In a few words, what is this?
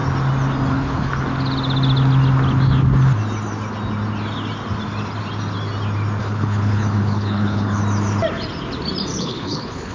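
steam locomotive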